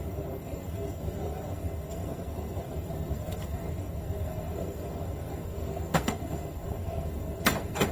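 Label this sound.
handling clicks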